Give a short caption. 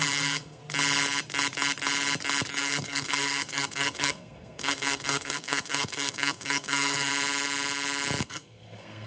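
Welding arc on aluminium plate, a rapidly pulsing buzz in three runs with short breaks between them.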